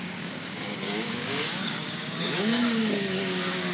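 Motocross dirt bike engines running on the track. About two and a half seconds in, one bike revs hard, its pitch jumping up and then sliding slowly down as it takes a jump.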